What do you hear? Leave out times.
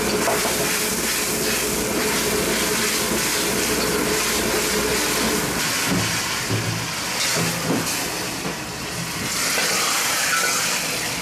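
Steady roar of a kitchen wok burner and exhaust while a soy sauce simmers in the wok, with a few clinks of the steel ladle.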